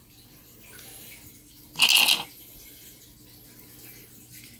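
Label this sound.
stones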